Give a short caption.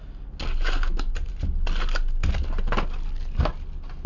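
Foil-wrapped trading card packs crinkling and rustling as they are lifted out of their box and set down.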